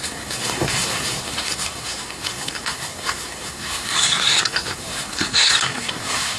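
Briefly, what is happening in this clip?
Wheel change on a van: a sharp knock as a steel wheel is handled.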